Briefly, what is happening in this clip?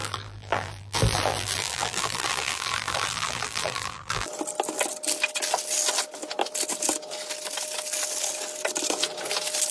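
Aluminium foil crinkling and crackling in irregular bursts as it is pressed and crimped by hand over the rims of plastic cups.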